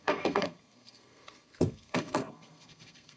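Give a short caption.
Metal clinks and taps as a small brass fuel valve is taken apart by hand on a workbench.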